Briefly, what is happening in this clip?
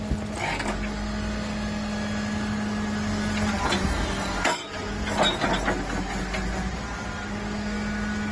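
A hydraulic excavator runs steadily with a constant hum while its CAT G310B demolition and sorting grapple is worked. A few sharp metallic clicks and knocks come through.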